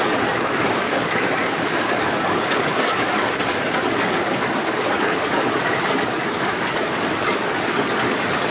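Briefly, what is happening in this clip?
Torrential rain pouring down and drumming on corrugated metal roofing, a steady dense hiss with no let-up.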